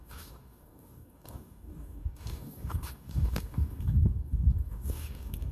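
Wind buffeting a phone microphone outdoors, with a few clicks of handling noise as the phone is turned; the low rumbling gusts grow stronger about halfway through.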